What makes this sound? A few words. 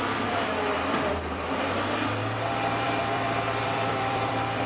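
motor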